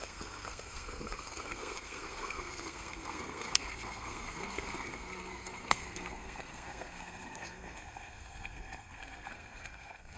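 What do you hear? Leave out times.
Water and mud sloshing and splashing as a pair of bulls draw a wooden plough through a flooded paddy field.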